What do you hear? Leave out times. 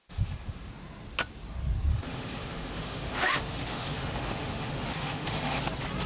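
A zipper being pulled, among scraping and rustling handling sounds.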